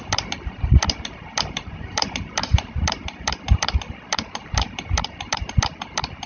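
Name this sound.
computer mouse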